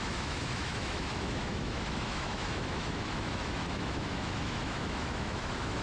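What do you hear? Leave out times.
Steady road noise of a car travelling at highway speed on wet pavement: a continuous rush of tyre hiss and wind, with no distinct engine note.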